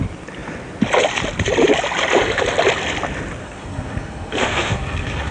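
A hooked bass splashing and thrashing at the water's surface as it is played to the boat: a longer bout of splashing about half a second in and a short splash near the end, over a low steady rumble.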